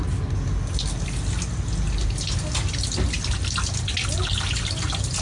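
Water running from a wall tap and splashing over hands being washed at a sink, starting about half a second in.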